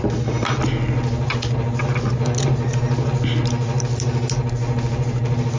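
Small plastic clicks and scrapes as the battery and juice tank of a Fume Infinity disposable vape are worked back into its plastic shell and bottom cap, over a steady low hum.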